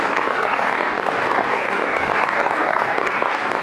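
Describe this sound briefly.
Audience applauding.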